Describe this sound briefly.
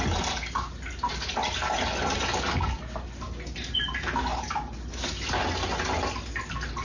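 Pineapple and cucumber juice running and dripping into a plastic jug as the pulp is squeezed by hand through a cloth strainer. It comes in surges with short quieter gaps.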